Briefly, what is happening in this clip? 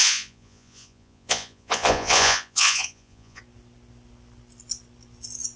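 Kitchen handling clatter: a handful of sharp knocks and clacks as metal serving tongs click against a ceramic plate and a plastic ketchup bottle is set down.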